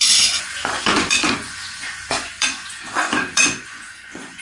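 Slotted stainless steel spatula stirring and scraping onion-tomato masala with freshly added spice powders around a pan, in about seven separate strokes that are loudest in the first second and a half, over a faint frying sizzle.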